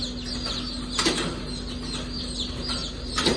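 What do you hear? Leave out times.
Many day-old chicks peeping constantly, a dense run of short high falling chirps, over the clicking of a conveyor weighing-and-sorting machine.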